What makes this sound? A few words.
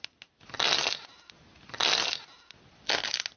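crushed figures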